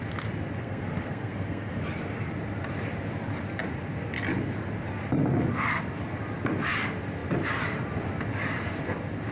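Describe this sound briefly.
A knife working a barracuda on a wooden chopping board.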